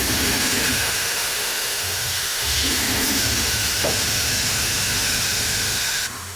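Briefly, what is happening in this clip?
CNC lathe turning a part under coolant: a steady loud hiss of coolant spray over the machine's low pulsing rumble.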